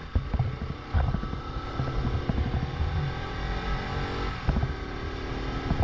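Bajaj Pulsar RS200's single-cylinder engine running steadily while riding, heard from the bike itself with wind buffeting the microphone.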